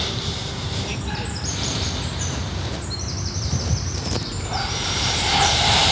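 Outdoor ambience: small birds chirping, with a fast repeated trill in the middle, over a steady low rumble. Near the end a louder rush of noise rises and stops.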